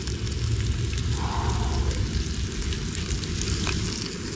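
Trout, onions and mushrooms frying in butter in a small pan on a backpacking canister stove: a steady sizzle with the gas burner's flame running underneath.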